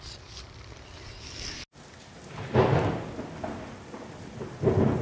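Steady rain hiss with two short, loud rumbles, about two and a half seconds in and again near the end.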